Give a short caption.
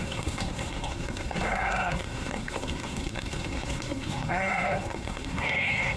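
A flock of sheep moving through brush.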